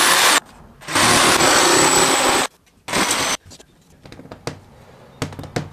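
Bosch cordless jigsaw sawing through a cedar board in three short bursts, the longest about a second and a half. After the saw stops come a few light clicks and taps as a plastic outlet strip is handled and fitted into the cut.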